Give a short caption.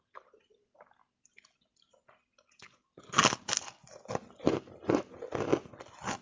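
Close-miked eating sounds.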